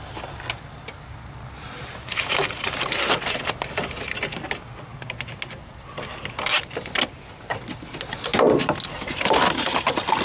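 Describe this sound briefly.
Hands working among plastic engine-bay covers and wiring.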